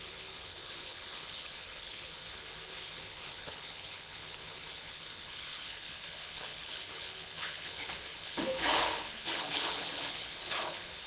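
Goat lung pieces sizzling steadily in hot oil and masala in a kadai, the wet pieces just added, with a few brief clatters about eight and a half to ten and a half seconds in.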